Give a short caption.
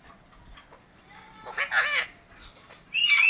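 Alexandrine parakeets calling: loud, harsh squawks in bursts of several at a time.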